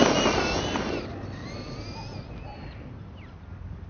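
Traxxas Rustler RC truck's electric motor whining at full throttle, with its tyres rushing through grass as it accelerates, loudest in the first second and fading as it drives away. Faint bird chirps follow.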